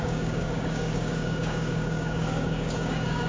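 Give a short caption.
Steady hum of an idling engine: a low drone with a thin high whine over it, unchanging throughout.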